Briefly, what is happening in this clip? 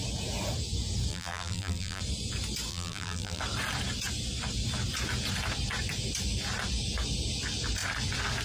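Cat eating dry kibble.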